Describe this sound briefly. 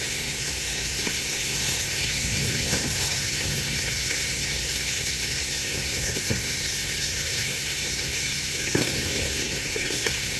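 Steady rain on a window, an even hiss with a few faint scattered drop taps.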